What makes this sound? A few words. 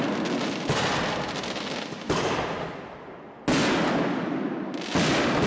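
fireworks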